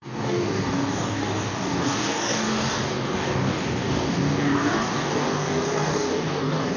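Monster truck engines running loud and steady, their pitch shifting up and down as the trucks drive and rev on the dirt floor of an indoor stadium.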